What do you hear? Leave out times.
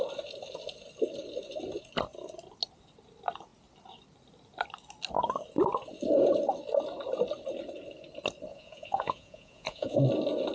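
Sea water sloshing and splashing around an action camera at the water's surface, coming in uneven surges with scattered sharp clicks.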